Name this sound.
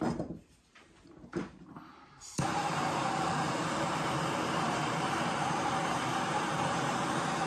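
gas torch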